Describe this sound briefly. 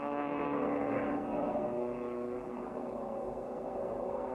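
Engine of a vintage racing car running under way along the track.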